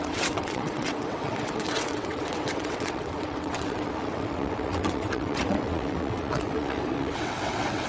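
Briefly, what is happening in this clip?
Motor cruiser's engine running, with water rushing and a few sharp knocks.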